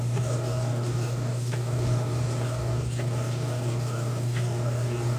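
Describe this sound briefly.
Electrolux LAI17 17 kg top-load washing machine filling its tub with water over a load of towels: a steady rush of water over a steady low hum.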